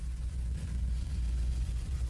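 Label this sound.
truck engine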